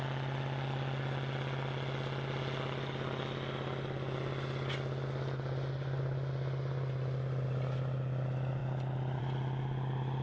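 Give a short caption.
Big articulated four-wheel-drive tractor's diesel engine running steadily under load, a loud, even drone.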